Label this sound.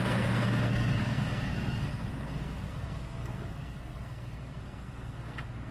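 crossing bell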